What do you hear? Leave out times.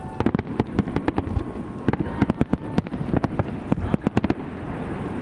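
Aerial fireworks display going off: a rapid run of sharp bangs and crackling reports, coming in dense clusters several times over.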